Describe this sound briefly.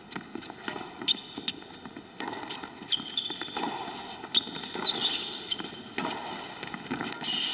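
Tennis rally on a hard court: repeated sharp racket strikes on the ball and ball bounces, irregularly spaced, over a low arena background.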